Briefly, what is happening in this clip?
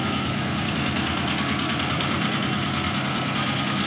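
Yanmar three-cylinder 13 hp marine diesel engine being test-run.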